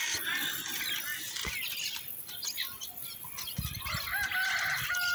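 A rooster crowing faintly, rising into one long held note about four and a half seconds in, over scattered chirps of small birds.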